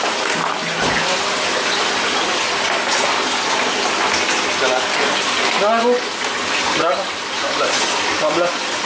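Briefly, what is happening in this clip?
Aquarium filter pump running: a steady rush of moving, splashing water.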